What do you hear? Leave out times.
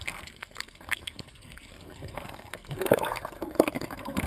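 Air bubbles gurgling and rushing past a GoPro underwater, heard through its waterproof housing.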